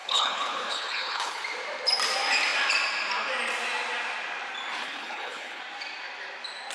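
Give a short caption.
A badminton rally.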